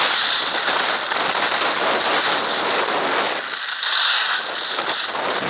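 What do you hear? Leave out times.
Skis scraping and chattering over hard-packed snow at speed, with wind rushing over the microphone.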